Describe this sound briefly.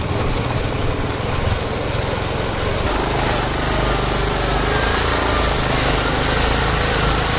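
Quad bike (ATV) engine running steadily under way on a rough trail, with scattered knocks and rattles as it rolls over the rocks.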